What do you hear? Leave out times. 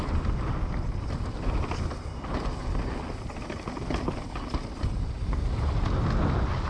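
Trek Slash 9.9 enduro mountain bike running down a trail: wind rushing over the action camera's microphone over the low rumble and clatter of tyres and bike on the rough ground.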